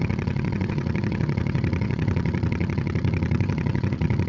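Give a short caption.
1980 Honda CX500's liquid-cooled 90-degree V-twin, just started, idling steadily through its cut-down stock headers and aftermarket Emgo mufflers. Past the midpoint it is blipped several times in quick succession, each rev rising and dropping back to idle, with the sound bouncing off a nearby fence.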